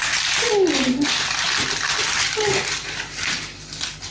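Soft crinkling and rustling of hands working biscuit dough and plastic cutters on a lined baking tray, strongest in the first second or so. A short falling vocal sound from one of the children is heard about a second in.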